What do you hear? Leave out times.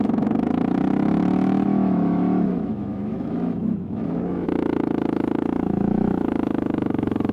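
Dirt bike engine running under way, heard on board the bike, its note rising and falling as the throttle is worked.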